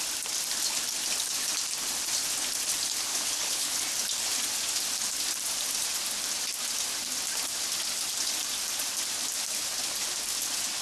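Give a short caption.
Heavy downpour hissing steadily onto a flooded garden path.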